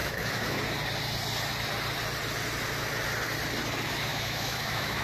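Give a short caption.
Carpet-cleaning extraction wand drawn across carpet, its vacuum hose sucking with a steady rushing roar over a constant hum.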